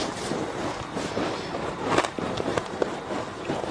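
Freezer frost being crunched and chewed in the mouth, picked up close by a clip-on microphone: a dense run of crackly crunches, with one sharper, louder crunch a little after two seconds in.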